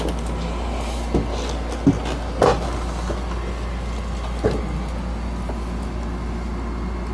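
A few short knocks and clunks from the stump grinder and its shipping crate being handled, the loudest about two seconds in, over a steady low hum.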